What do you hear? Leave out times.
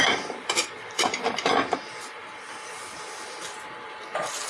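Metal twist-off lid screwed onto a glass jar and jars handled on a plate.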